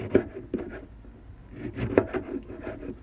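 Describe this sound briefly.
A chef's knife slicing through a tomato, the blade knocking and scraping on a wooden cutting board in two quick runs of strokes.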